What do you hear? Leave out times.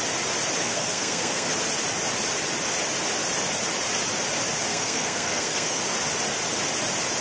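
Waterfall pouring into a pool.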